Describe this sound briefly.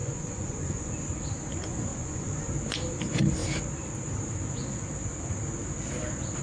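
Steady high-pitched trill of insects singing.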